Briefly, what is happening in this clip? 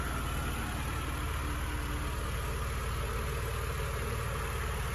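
Mercedes-Benz E320's straight-six engine idling steadily, heard close up with the hood open.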